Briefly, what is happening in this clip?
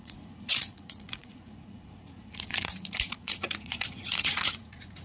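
Plastic wrapping and tape on a toy capsule being torn and crinkled by hand.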